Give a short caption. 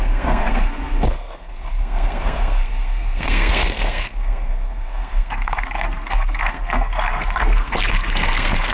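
Seawater splashing and rushing over a surfboard-mounted action camera.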